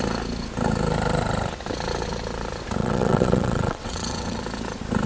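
Cat purring steadily, swelling and easing in cycles about a second long.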